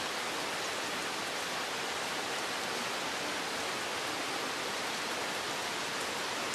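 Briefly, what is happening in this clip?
Steady rain falling in a forest, heard as an even hiss with no thunder.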